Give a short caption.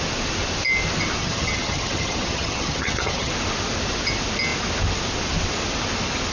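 A cat eating from a ceramic bowl, faint and quiet: a few soft crunches and light clicks, with sharp ringing clinks against the bowl.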